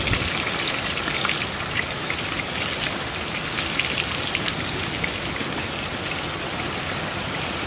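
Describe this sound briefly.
Chicken pieces frying in a pan of hot oil.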